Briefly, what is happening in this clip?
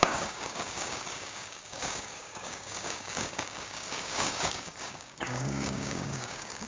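Plastic bubble wrap being pulled apart and unwrapped by hand, crinkling and rustling.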